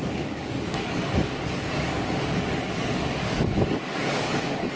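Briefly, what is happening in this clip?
Strong gusty wind blowing across the microphone in a rushing noise.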